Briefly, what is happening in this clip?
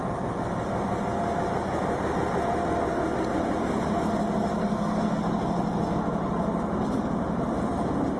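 Diesel rail vehicle engine running steadily, heard from inside the driver's cab.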